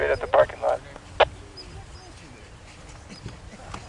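A person talking briefly at the start, then a single sharp click about one and a half seconds in, followed by faint, distant voices.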